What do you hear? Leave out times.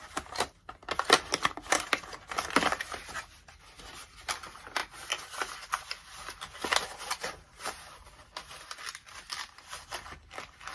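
Small cardboard product box and its packaging being handled: irregular rustling, crinkling and light taps as an adapter cable is packed back into the box.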